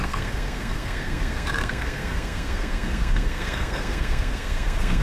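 Steady low rumble of wind and sea around a small boat, with two brief clicks, one at the start and one about two seconds in.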